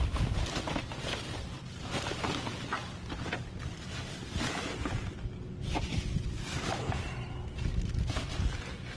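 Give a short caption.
Plastic garbage bags rustling and crinkling as gloved hands rummage through trash, with scattered knocks and clicks of the contents.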